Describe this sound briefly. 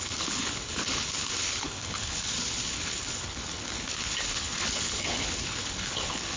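Chicken wings sizzling on a charcoal kettle grill in a wire grill basket: a steady hiss with scattered sharp pops and crackles, a few louder clusters of them along the way.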